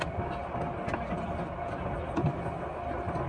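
Potter's jigger machine running with a steady motor hum and low rumble, its spindle turning the clay mould, with a few sharp clicks as the clay and forming arm are worked.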